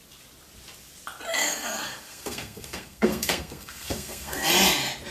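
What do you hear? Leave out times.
A man's effortful grunts and hard, breathy exhalations as he strains to haul himself up in a bathtub.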